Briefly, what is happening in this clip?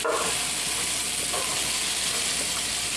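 Dry onion skin crackling as an onion is peeled by hand.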